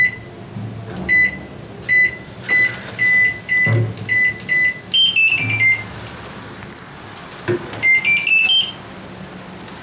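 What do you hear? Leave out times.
Washing machine control panel beeping as its buttons are pressed and its program knob is turned: many short single beeps, a few quick falling and rising tone jingles as the machine is switched off and on, and two sharp clicks.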